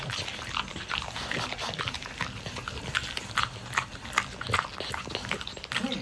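French bulldog chewing a leaf of napa cabbage: an irregular run of short crunches, several a second.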